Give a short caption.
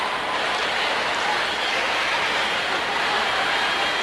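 Steady murmur of a large indoor crowd waiting before a performance: an even wash of many distant voices with no single voice standing out. It starts abruptly as the recording begins.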